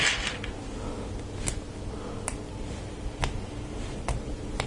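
Plastic LEGO Technic pieces being handled and snapped together, friction pins pressed into a lift arm: a short rustle of parts at the start, then about five sharp, separate clicks.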